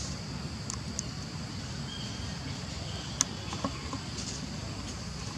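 Outdoor ambience: a steady high insect drone over a low rumble, with a few sharp clicks scattered through it.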